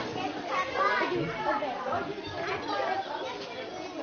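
Several children chattering and calling out at once, their voices overlapping.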